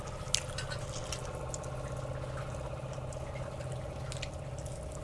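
A steady low hum with a second, higher tone held over it, and a few faint clicks from food being picked off a plate by hand and eaten.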